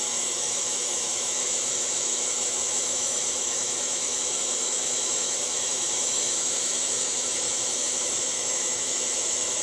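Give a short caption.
Electric hand mixer running at a steady speed, its beaters whipping egg whites into a stiff foam in a stainless steel bowl.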